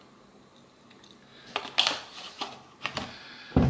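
A few light, irregular clicks and knocks of a juice carton and blender parts being handled and set down on a kitchen worktop. They come in the second half, the sharpest about halfway through.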